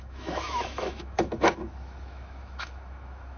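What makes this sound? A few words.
window latch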